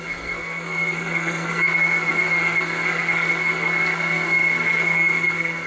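Electric stand mixer running steadily, beating butter, sugar and eggs in its metal bowl, with a steady high-pitched motor whine over a low hum.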